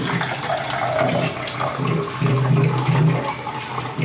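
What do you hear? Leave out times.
Liquid poured into a cooking pot.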